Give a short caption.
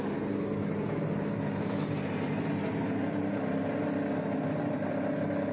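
Plastic shredder running steadily under load, its motor's steady drone mixed with the noise of plastic bottles and bags being ground into flakes.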